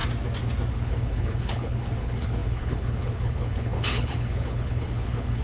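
A steady low hum, with three brief handling noises of speaker parts: one at the start, one just under two seconds in and one about four seconds in.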